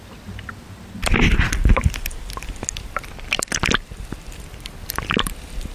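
Water sloshing and gurgling around a camera as it is dipped under the sea surface, starting with a burst of splashing about one and a half seconds in, followed by muffled underwater knocks and clicks.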